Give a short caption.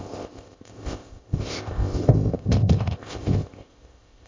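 Irregular knocks, clicks and short rustles of fishing gear being handled aboard a kayak.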